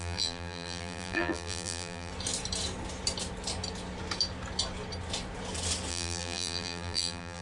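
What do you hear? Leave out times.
Cutlery and dishes clinking at a breakfast table: scattered sharp clicks and clinks.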